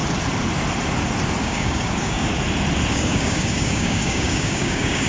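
Floodwater rushing steadily, an even noise with no let-up.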